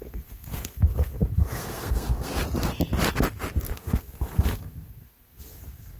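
Irregular clicks, taps and rustling of hands handling clear tape and the tape-wrapped ball. One sharper knock comes about halfway through, and the sounds die away near the end.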